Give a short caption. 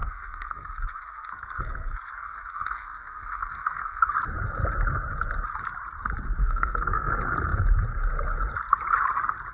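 Muffled underwater noise as a snorkeler swims: irregular low water rumbles and surges over a steady mid-pitched hiss.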